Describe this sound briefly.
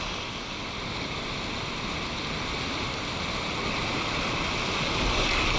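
Steady rush of whitewater river rapids, with a few short low thumps on the microphone.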